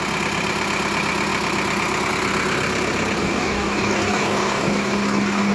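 Sonalika 750 tractor's diesel engine running steadily at low speed while the tractor creeps along in a workshop-fitted extra-low gear, about five times slower than the factory low range.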